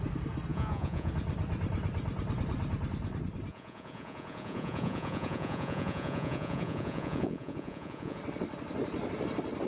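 Small farm tractor's engine running under load with a fast, even chugging pulse. It eases off about three and a half seconds in, with the deep rumble dropping away, and picks up again a second later.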